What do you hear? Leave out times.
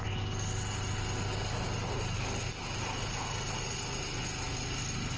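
Computerized quilting machine's sewing head running steadily as its gantry carries it across a framed quilt panel, a continuous mechanical hum and chatter.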